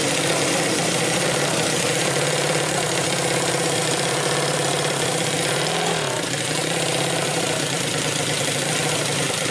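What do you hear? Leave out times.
Four-stroke 120cc drag-racing underbone motorcycle engine idling while staged to launch.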